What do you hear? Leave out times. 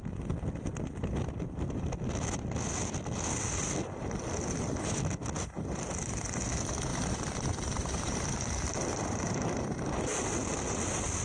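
Air rushing past a camera's microphone during parachute canopy flight: a loud, steady wind rumble, broken by uneven gusty buffets.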